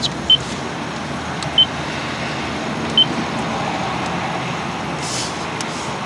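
Toyota Prius's 1.5-litre four-cylinder petrol engine running steadily, heard inside the cabin; it has started on its own to charge the hybrid battery. Three short high beeps from the dashboard touchscreen as it is pressed.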